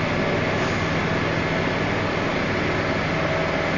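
A steady mechanical drone: an even hiss with a constant low hum and a few fixed tones, unchanging throughout.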